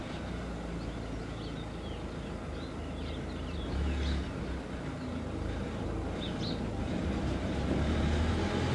Chemin des Sablons, La Rochelle, France - long 30 neighborhood sound sequence
long neighborhood sound sequence at 10 a.m.
Calm of covid19
ORTF DPA4022 + Rycotte + Mix 2000 AETA = Edirol R4Pro
Nouvelle-Aquitaine, France métropolitaine, France, April 2020